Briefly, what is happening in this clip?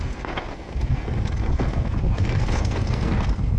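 Mountain bike descending a dirt and rock trail: heavy wind buffeting on the microphone, with frequent rattles and knocks from the bike as it rolls over rocks and roots.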